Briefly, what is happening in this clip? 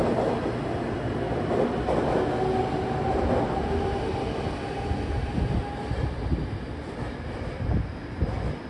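Six-car 813 series electric train accelerating away from a station platform. Its inverter-driven traction motors give a whine that rises slowly in pitch, over the rumble and clatter of the wheels.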